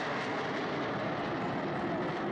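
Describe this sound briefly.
Jet engines of a close formation of Su-27 and MiG-29 twin-engine fighters flying past: a loud, steady jet noise.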